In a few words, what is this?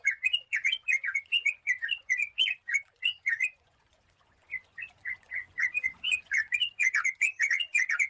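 bulbul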